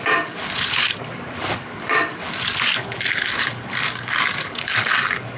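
Offset metal spatula spreading and pressing stiff shortbread crust dough into a parchment-lined baking pan: a series of short scraping strokes with the paper crinkling, and two sharp knocks, about half a second and about one and a half seconds in.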